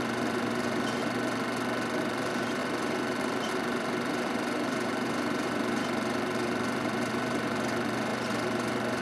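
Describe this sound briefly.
Film projector running steadily: an even motor hum with the mechanical clatter of the film transport.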